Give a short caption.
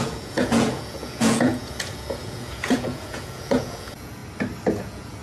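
Plastic knocks and clicks from an empty car-battery case being handled and worked on at its cell partitions: about a dozen short, irregular hits, some with a brief ring.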